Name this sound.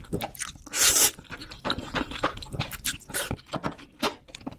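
chewing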